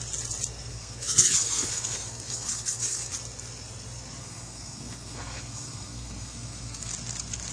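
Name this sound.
cat tunnel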